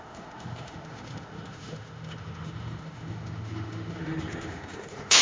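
A dog's metal chain leash clinking as the dog roots in a pile of dry leaves, with a sudden loud rustle of leaves near the end. A faint hum of traffic runs underneath.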